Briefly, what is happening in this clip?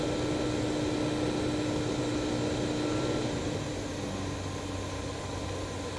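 Light aircraft's engine and rushing air heard from inside the cockpit.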